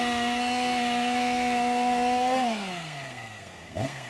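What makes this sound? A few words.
chainsaw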